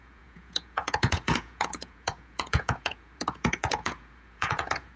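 Typing on a computer keyboard: quick keystrokes in short runs with brief pauses, starting about a second in.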